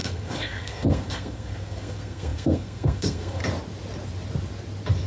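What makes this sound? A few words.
clothes handling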